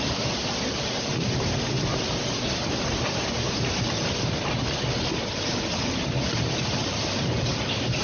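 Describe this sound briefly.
Green plastic hand-operated kitchen grinder being pressed and twisted, scraping and crunching.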